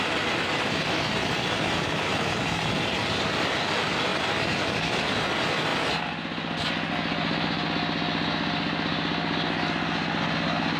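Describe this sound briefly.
Circular sawmill blade, driven by a stationary engine, ripping a coconut palm log with a loud grinding hiss.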